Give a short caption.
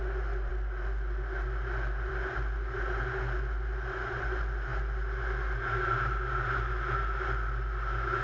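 Light-rail train accelerating away from a station and running through a tunnel.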